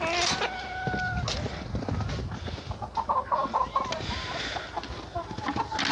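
Domestic hens clucking as they feed, with one drawn-out call about half a second in and scattered short clucks later. A sharp knock near the end is the loudest sound.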